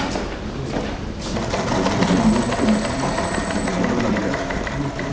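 Rapid, regular mechanical clicking, like office machinery clattering, over a steady background.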